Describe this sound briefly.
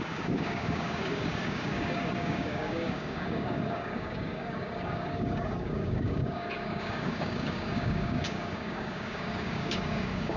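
Construction-site ambience at a railway station.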